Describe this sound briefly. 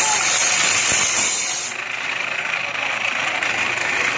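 Steel bolo blade being ground on a pedal-powered bicycle grinding wheel, a steady hissing grind.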